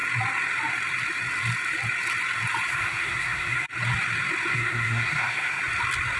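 Steady background hiss with a faint low hum, broken by a brief dropout about three and a half seconds in.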